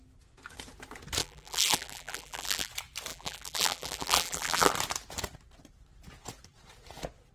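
Foil wrapper of a Pokémon TCG booster pack being torn open and crinkled in the hands, a dense crackling from about one to five seconds in. Near the end it gives way to quieter handling of the cards.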